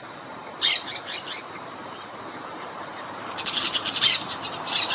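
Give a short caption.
Orange-chinned parakeets chattering.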